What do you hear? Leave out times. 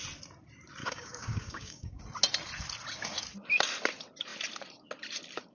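Wet squishing and crackling as washed mahua flowers are crushed and squeezed by hand in a steel bowl, pressing out their juice, in quick irregular squelches.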